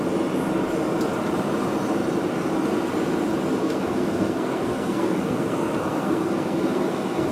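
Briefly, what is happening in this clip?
Forge running nearby with a steady rushing noise while a hot steel billet is twisted in a vise.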